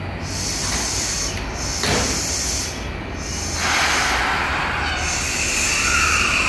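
An Odakyu Line train on the track beside the platform: a single knock about two seconds in, then from about halfway the rush of the train running on the rails, with a steady high-pitched whine that joins it and holds.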